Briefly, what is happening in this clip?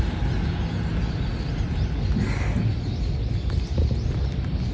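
Outdoor ambience: a steady low rumble with faint, scattered bird chirps.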